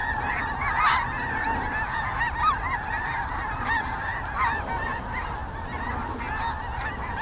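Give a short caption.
A large flock of snow geese calling overhead: a dense, unbroken chorus of many overlapping high-pitched honks.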